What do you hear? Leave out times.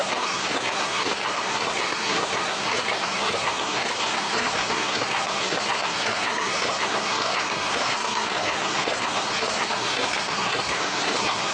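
Small sheet-fed offset printing press running at speed, a steady fast mechanical clatter of its rollers and sheet-handling grippers as paper feeds through.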